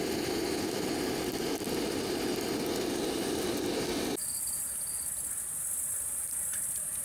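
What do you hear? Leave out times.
A handheld gas torch blowing its flame into firewood in a metal brazier, a steady rushing noise.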